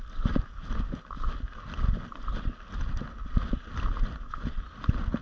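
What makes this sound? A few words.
footsteps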